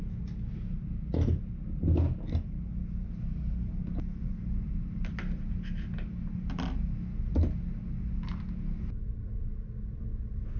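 Small clicks and knocks of handling, including a charger plug being pushed into a wall outlet, the loudest about one and two seconds in, over a steady low room hum.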